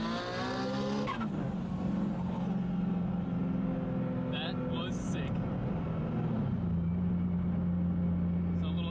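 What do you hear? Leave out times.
Mitsubishi 3000GT VR-4's turbocharged V6, heard inside the cabin, revs hard through a gear with a high turbo whistle.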